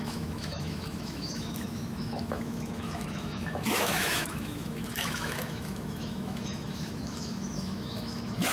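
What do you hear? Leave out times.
Water lapping and dripping as a bottlenose dolphin swims alongside, broken by a few short, louder splashes as it breaks the surface. A steady low hum runs underneath.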